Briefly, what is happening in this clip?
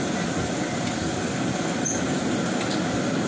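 Pot of water heating on a stove: a steady rushing noise from the burner and the water coming up toward the boil, with short high squeaks now and then.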